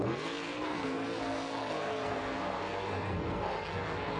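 Off-road racing buggy's engine revving hard: the pitch dips just after the start, then climbs and holds at high revs. A steady hiss of spray and thrown dirt runs under it as the buggy drives through mud and water.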